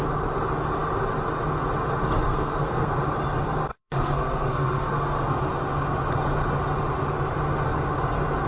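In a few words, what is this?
vehicle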